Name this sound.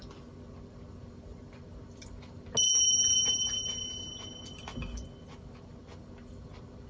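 sake cup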